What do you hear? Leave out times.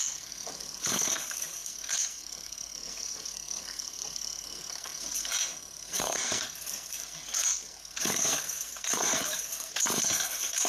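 Small two-stroke engine being pull-started again and again on hydrogen (HHO) gas: short bursts of cranking and sputtering, including a quick run of about a dozen in a row, none catching into steady running. The builder puts the failure down to the engine drawing too much hydrogen.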